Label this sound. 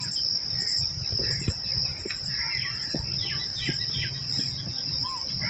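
insects and birds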